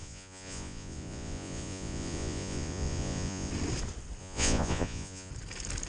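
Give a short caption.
Mountain bike running fast down a dirt trail: tyres rumbling over the ground while the bike rattles and knocks sharply over bumps and roots, with wind on the microphone.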